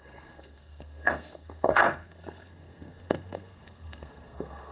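Blocks of wood knocking together and being set down on a concrete floor as they are wedged under a Vespa's engine to prop the scooter up: a few sharp knocks, the loudest about two seconds in, with lighter taps between.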